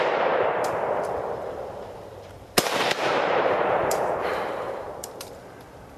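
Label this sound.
rifle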